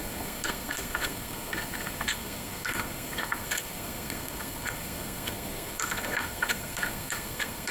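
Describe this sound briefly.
Small metal spanner and fingers working the nuts and bolts of a handlebar phone-mount clamp as it is tightened.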